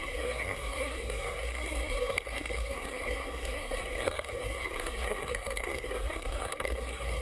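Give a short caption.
Mountain bike ride heard from a handlebar-mounted GoPro: a steady rumble of tyres over the dirt trail, with the bike rattling in many small knocks and wind buffeting the microphone.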